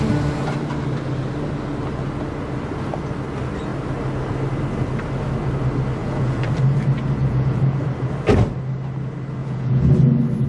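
A car engine idling with a steady low hum. About three-quarters of the way through there is a single sharp click, and a short swell in the noise follows near the end.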